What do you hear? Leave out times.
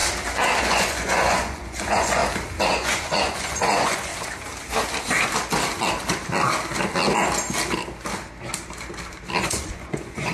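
A beagle tearing at a wrapped present with its teeth.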